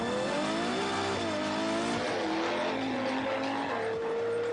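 Ferrari 812 GTS's 6.5-litre V12 exhaust, loud, with the engine note rising and falling as the revs climb and drop through gear changes, then holding steady near the end.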